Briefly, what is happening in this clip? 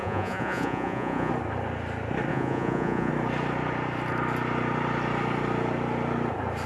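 Yezdi Roadster's 334 cc single-cylinder engine and exhaust running steadily while riding through bends at around 30 km/h. The engine note rises and falls with the throttle and dips briefly a few times.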